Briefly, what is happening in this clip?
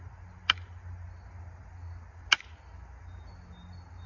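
Moose antler tool striking the edge of a flint spear point, knocking off small flakes.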